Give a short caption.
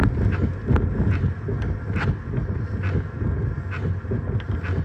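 Phone handling noise: a steady rumble with repeated knocks, rubs and clicks as the phone is held and moved against its microphone.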